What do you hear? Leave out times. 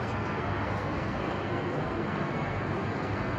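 Steady background noise of a crowded hall, with indistinct voices under it and a low hum.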